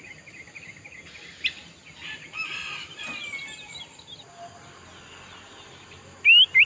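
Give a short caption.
Sooty-headed bulbul calling: short, sharp whistled notes that drop quickly in pitch, coming in twos and threes.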